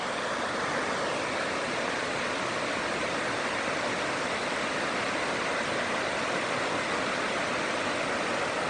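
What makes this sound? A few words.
waterfall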